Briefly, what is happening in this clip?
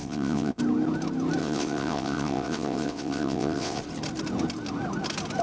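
Police cruiser siren sounding during a pursuit, heard from inside the car, its pitch sweeping up and down in wail and faster yelp cycles over engine and road noise at highway speed.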